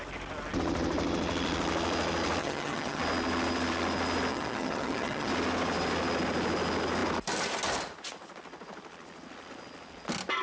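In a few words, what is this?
siren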